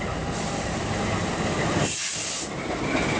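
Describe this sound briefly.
Carriages of the Dharmawangsa passenger train rolling past close by on ballasted track: a steady rumble and rattle of wheels and bogies, with scattered sharp clicks over the rail joints.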